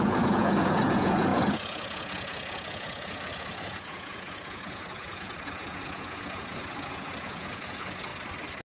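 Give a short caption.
Fiat 480 tractor's diesel engine running steadily while it tows a trolley, heard from on board.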